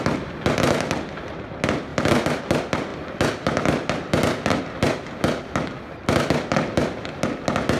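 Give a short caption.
Fireworks display.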